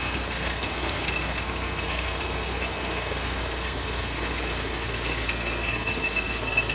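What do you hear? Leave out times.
Vehicle engine and tyre noise heard from inside the cab while driving steadily along a concrete road, a low continuous rumble with a thin steady high tone running through it.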